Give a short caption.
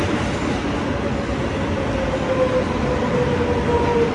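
New York City subway L train running along the track, heard from inside the car.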